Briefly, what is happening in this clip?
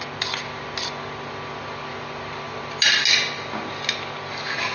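Metal spoon stirring oat milk in a stainless steel bowl: a quick, even scrape and swish of the spoon against the bowl.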